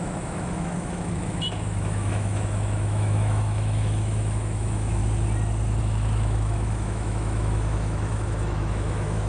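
A steady low motor hum that sets in about one and a half seconds in and holds evenly, with a few faint high chirps over it.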